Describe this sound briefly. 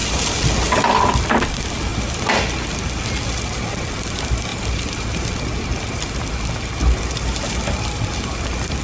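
Wood campfire burning in a steel fire ring, crackling over a steady hiss.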